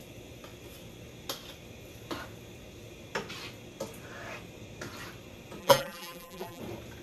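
Softened diced papaya tumbling from a bowl into a pan of sugar syrup and being stirred with a silicone slotted spoon, with scattered light knocks of the spoon against the bowl and pan; the loudest knock comes about five and a half seconds in.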